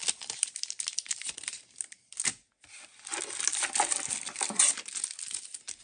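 Plastic wrapping on packs of trading-card sleeves crinkling as they are handled, in two irregular stretches, with one sharp tap in the short lull between them.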